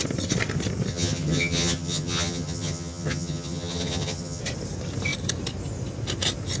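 A knife blade shaving a block of jaggery, with crumbs and flakes falling into an aluminium pan: irregular light scrapes and clicks.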